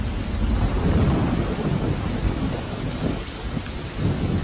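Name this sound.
thunderstorm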